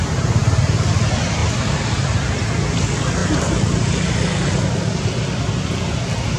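Steady outdoor background rumble with a constant hiss, without clear breaks or single events.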